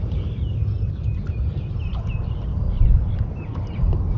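Small birds chirping, many short calls, over a steady low rumble of wind on the microphone.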